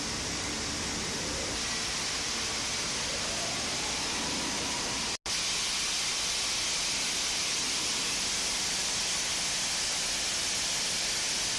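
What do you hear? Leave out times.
Loud, steady hissing noise of a steel billet continuous caster at work, its machinery and cooling water running together.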